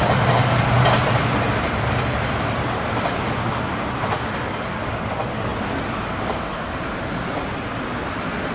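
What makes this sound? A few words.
diesel railcar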